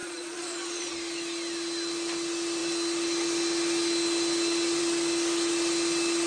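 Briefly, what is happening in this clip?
Electric hand planer starting up and planing a glued-up softwood board, its steady motor hum overlaid with the rasp of the blades cutting wood.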